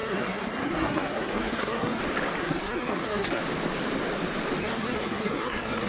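Steady rush of a fast-flowing creek.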